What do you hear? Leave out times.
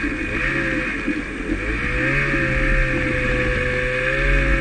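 Ski-Doo snowmobile engine running under way, its pitch climbing and dropping over and over as the throttle is worked.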